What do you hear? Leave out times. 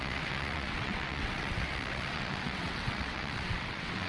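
Water from a stepped fountain cascade rushing steadily down stone steps.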